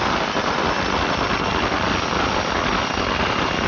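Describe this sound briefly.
Jet-powered funny car's turbine running at the starting line.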